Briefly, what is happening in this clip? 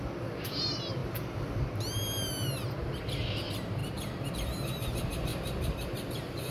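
Young kitten crying for its mother.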